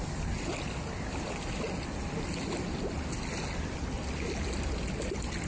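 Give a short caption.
Gusty wind blowing over the microphone, with a low buffeting rumble and tall lakeside reeds rustling.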